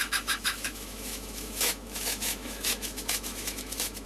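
A disposable nappy's fabric and absorbent padding scratching and rubbing as hands pull it apart. There is a quick run of about eight to ten scratchy strokes in the first second, a louder single scrape about two seconds in, then scattered fainter rustles.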